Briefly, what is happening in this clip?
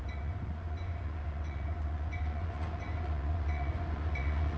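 Union Pacific double-stack intermodal freight train approaching and passing at speed.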